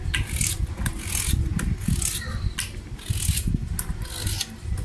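Small knife slicing a raw peeled potato held in the hand into rounds: a string of crisp, irregular cuts, about two a second.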